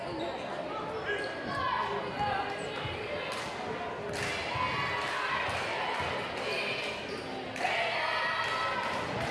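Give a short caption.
Basketball bouncing on a gym's hardwood floor, several separate bounces, over crowd chatter and voices echoing in the hall.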